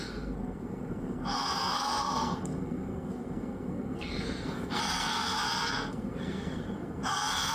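A child huffing out breath three times, each a breathy exhalation about a second long, onto a small colour-changing silicone toy to warm it.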